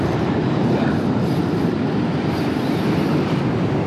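Steady rushing noise of wind buffeting the microphone together with surf breaking on the shore.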